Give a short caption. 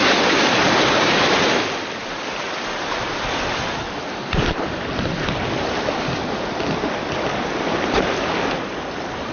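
Fast river rapids rushing steadily.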